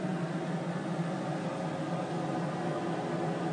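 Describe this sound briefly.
Steady machine hum and whir from a hot-air rework station blowing air, with a computer-fan magnetic stirrer spinning. It is a constant drone under a hiss of moving air.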